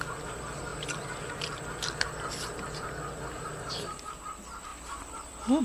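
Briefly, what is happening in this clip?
Chickens calling.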